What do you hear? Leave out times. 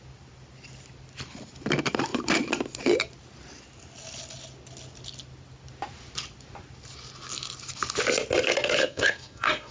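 Hands rustling and crinkling as sprinkles and foam beads are handled and poured into a glass dish of slime, in about five separate bursts.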